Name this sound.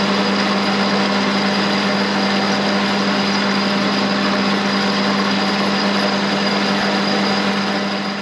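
lathe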